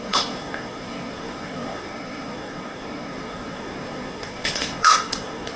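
A few sharp clicks of computer keys: one about a third of a second in, then a short cluster about five seconds in, the first of which is the loudest. They sound over a steady background hiss.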